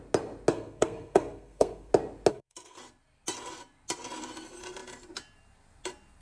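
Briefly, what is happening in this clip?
Knife chopping on a cutting board.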